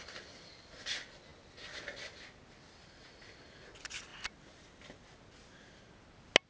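Handling and movement noise near the engine while it is not running: soft rustles, shuffles and light clicks, with one sharp click about six and a half seconds in.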